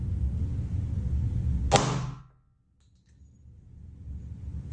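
Two shots from a Glock 20 pistol firing 10mm Auto Hornady Critical Duty 175-grain rounds, about three seconds apart. The first is the louder, and the low background hum cuts out for about a second after it.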